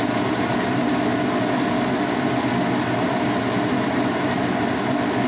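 Pan of char siu and chives sizzling steadily with light, scattered crackles, over a steady low hum.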